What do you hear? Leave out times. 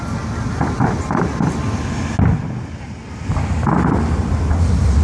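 Aerial firework shells bursting: a string of sharp booms at uneven intervals, several coming in quick clusters of two or three.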